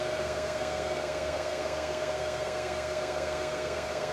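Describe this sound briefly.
HP Pavilion A1210N desktop PC's cooling fans running.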